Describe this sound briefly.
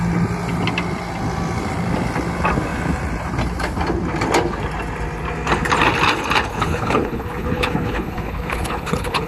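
Caterpillar crawler excavator's diesel engine running steadily as the machine digs, with scattered knocks and scrapes of the bucket and soil clods.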